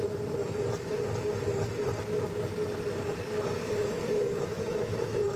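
Gradiente Revolution Glass 1000 W blender running steadily on its lowest speed, blending frozen fruit pulp into juice. The motor gives a constant tone over the churning noise of the jar.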